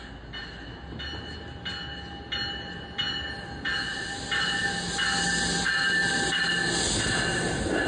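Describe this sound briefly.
NJ Transit push-pull train of MultiLevel coaches arriving.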